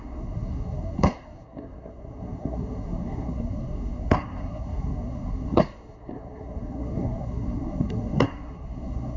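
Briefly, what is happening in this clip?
Patriot 1 500-gram consumer fireworks cake by World Class Fireworks firing its aerial shots.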